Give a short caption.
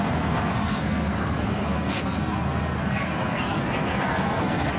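Steady outdoor background noise with a low rumble, and a few faint bird chirps.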